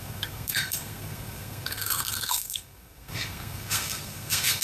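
Metal hand tool clicking and rattling on an alternator's front nut as it is tightened: a couple of sharp clicks, then a run of fast clicking about two seconds in. A half-second of dead silence follows, then more light clicks and knocks of metal parts being handled.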